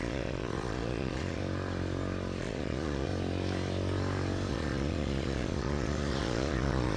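A motor vehicle's engine running at steady revs, slowly getting louder, as it climbs the hill close by.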